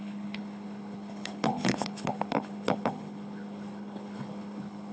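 Handling noise: a quick cluster of about nine sharp knocks and clatter, about one and a half seconds in, as the phone recording is set down on a wooden plank, over a steady low hum.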